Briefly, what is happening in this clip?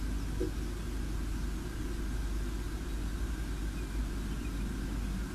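A steady low rumble with a faint, steady high whine above it, unchanging throughout; no bird calls stand out.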